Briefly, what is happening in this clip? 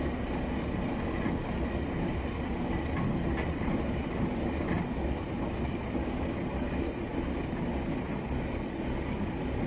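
Heavy radio-controlled concrete floor grinder running steadily as it grinds a thick resin coating off a concrete floor: a loud continuous rumble with a faint steady high whine.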